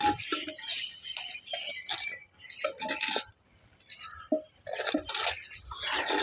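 Metal tongs clinking and scraping against an earthen pot and a clay bowl as fried yaji are lifted out and set down, a scattered series of light clinks and knocks.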